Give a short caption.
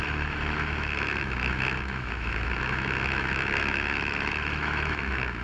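Off-road vehicle engine running on a dirt-trail ride, its pitch rising and falling repeatedly as the throttle opens and closes, over a steady rush of noise.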